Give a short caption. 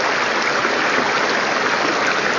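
Shallow snowmelt stream flowing steadily, an even rushing of running water.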